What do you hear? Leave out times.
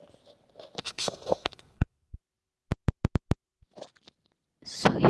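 Close-up scratching and rubbing as a white wired earbud is handled right at the microphone.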